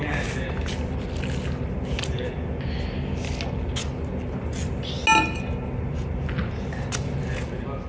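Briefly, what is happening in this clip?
Tossed balls in a catching drill.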